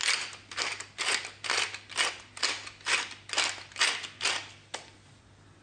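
Hand-twisted pepper mill grinding peppercorns: about ten rasping twists, two a second, followed by a single click.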